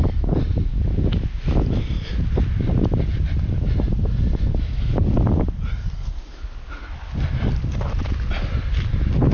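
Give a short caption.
A climber's heavy breathing and grunts of effort while climbing a granite crack, in irregular surges. Wind rumbles on the helmet-mounted microphone underneath.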